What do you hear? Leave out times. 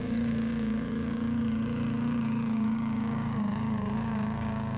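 Ford diesel pickup truck's engine held at full throttle, loud and steady, as it drags a weighted pulling sled down the track.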